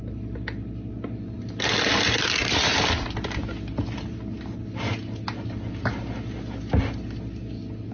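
Plastic shredded-cheese bag crinkling for about a second, then a spatula stirring a thick cream-cheese mix in a glass bowl with light scrapes and clicks and one sharp knock near the end, over a steady low hum.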